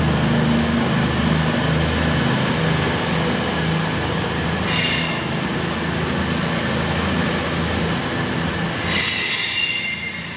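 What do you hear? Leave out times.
CrossCountry Voyager diesel multiple unit.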